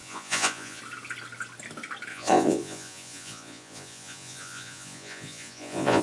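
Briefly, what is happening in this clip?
Small knocks and rubbing from a cloth being wiped over a kitchen counter.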